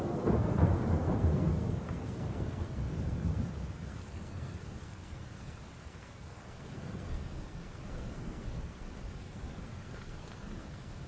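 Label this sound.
thunderstorm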